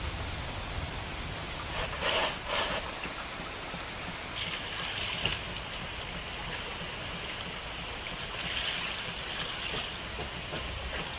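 Water running and splashing steadily as rice is rinsed in a woven bamboo basket, starting suddenly about four seconds in.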